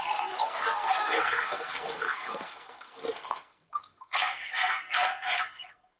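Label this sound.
water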